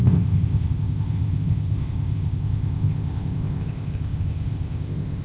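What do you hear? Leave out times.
Motor vehicle engine running steadily with a low hum as it drives along a rain-soaked road, under a steady hiss of rain and wet tyres.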